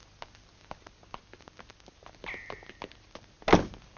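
Light scattered clicks and taps, a brief high-pitched squeal about two and a half seconds in, and a heavy thud near the end.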